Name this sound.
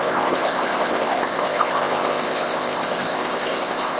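stream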